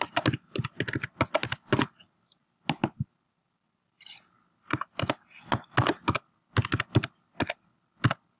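Computer keyboard being typed on in two runs of keystrokes: a short run of about eight keys, then after a pause of about two and a half seconds broken by two clicks, a longer run of about a dozen keys.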